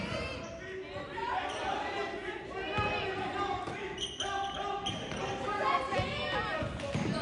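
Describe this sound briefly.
A basketball bouncing and dribbling on a hardwood gym floor during live play, echoing in a large gymnasium, with players' and onlookers' shouts mixed in.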